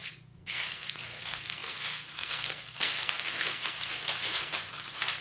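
Thin clear plastic zip bags of diamond painting drills crinkling and crackling as a strip of them is handled, starting after a brief quiet moment.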